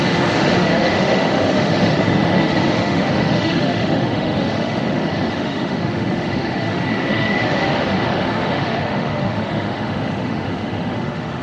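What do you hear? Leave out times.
Airbus A320 jet engines running on the runway.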